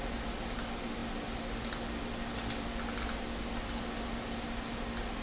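Computer mouse clicks, faint, three of them about a second apart with a few fainter ones after, over a low steady electrical hum.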